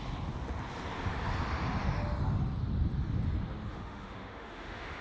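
Wind buffeting the microphone outdoors, with a rushing hiss that swells from about a second in and dies away after about three and a half seconds.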